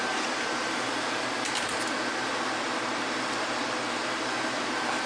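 Steady rushing hiss of building ventilation, with a faint high tone running through it and three quick clicks a little over one and a half seconds in.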